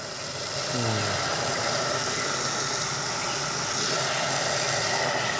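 Water from a garden hose gushing into a large aluminium basin of laundry and splashing on the wet cloth: a steady rush with a faint low hum underneath.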